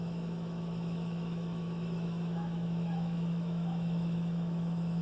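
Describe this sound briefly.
A loud, steady low hum.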